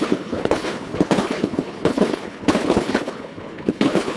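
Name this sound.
fireworks cake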